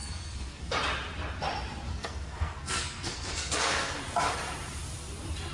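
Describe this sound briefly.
Loud breaths and grunts of a lifter working through a heavy barbell back squat set, coming in separate short bursts, with a few thuds. A steady low hum runs underneath.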